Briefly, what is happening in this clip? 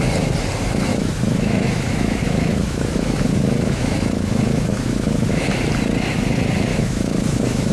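A tabby cat purring steadily and quietly at close range while kneading its plush bed.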